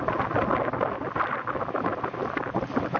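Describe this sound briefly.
Coco Yachts Coastal Cruiser 300 high-speed catamaran ferry running past at speed, a steady crackling rush of engine and wake, with wind buffeting the microphone.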